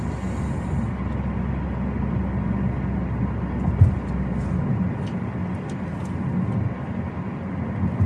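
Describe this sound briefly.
Road and engine noise heard inside the cabin of a moving car: a steady low rumble of tyres and engine.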